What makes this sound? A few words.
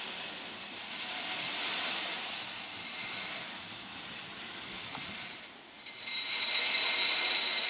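hiss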